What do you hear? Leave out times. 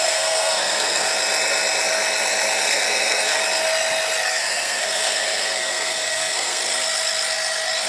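Small battery-powered electric oil-extraction suction pump switched on, starting abruptly and running steadily with a whining tone. It is running but drawing no oil up the dipstick tube.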